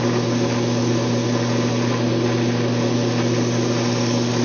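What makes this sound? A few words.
wood lathe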